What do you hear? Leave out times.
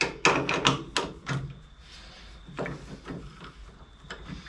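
Irregular metallic clicks and clunks of a cam lock key being turned in the cam locks of a D1-8 lathe spindle nose, with the 5C collet chuck knocking against the spindle as it is handled.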